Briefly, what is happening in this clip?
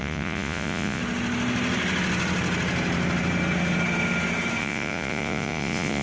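Diesel engines of an SRT Daewoo diesel railcar running as the train pulls away from the platform.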